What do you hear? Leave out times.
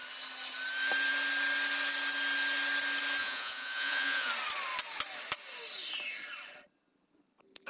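Table saw switched on and running with a steady whine while small wooden pieces are cut.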